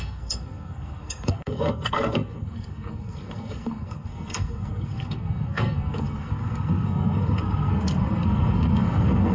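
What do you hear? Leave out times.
Ratcheting torque wrench clicking in irregular short runs as it is swung back and forth, tightening a rear shock absorber's lower mounting bolt.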